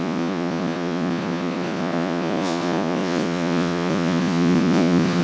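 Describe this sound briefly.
Cabin noise inside a 1966 MR-63 rubber-tyred Montreal metro car in service: a steady rumble and hum.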